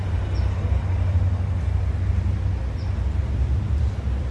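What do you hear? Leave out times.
Outdoor ambience: a steady low rumble.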